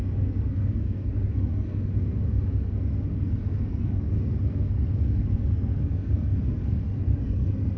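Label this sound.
rumble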